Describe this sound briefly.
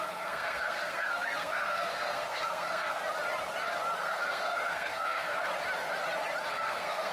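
A large flock of snow geese honking continuously, a dense chorus of many overlapping calls with no pauses.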